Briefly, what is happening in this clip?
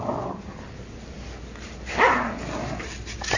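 Rottweiler puppies.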